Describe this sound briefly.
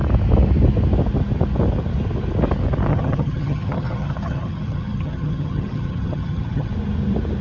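Car driving on a wet road, heard from inside the cabin: a steady low rumble of engine and tyres.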